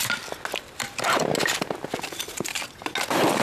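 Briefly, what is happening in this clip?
A hatchet splitting kindling on a wooden chopping block: repeated sharp knocks and cracks as the blade strikes and the thin sticks split off, coming at an uneven pace with short pauses between runs of blows.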